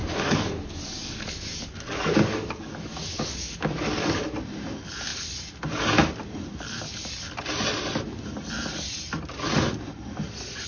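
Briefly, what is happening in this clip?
Sewer inspection camera's push cable being pulled back out of the drain line and onto its reel.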